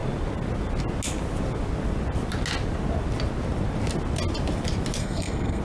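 Sharp clicks and light taps of drawing tools being handled on a desk as a black pen is put down and a red pencil picked up. Three louder clicks are spread through, with fainter ticks between, over a steady low background hiss.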